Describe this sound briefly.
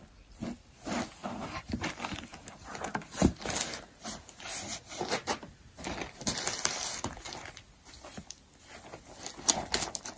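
A cat squeezing into a small cardboard box, its body scraping and rustling against the cardboard: faint, irregular scratches and crinkles.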